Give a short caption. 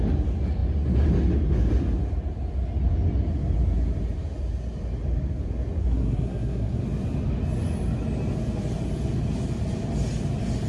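Inside a WMATA Breda 2000 Series Metrorail car running through a tunnel: a loud, steady low rumble of the car and its wheels on the rails.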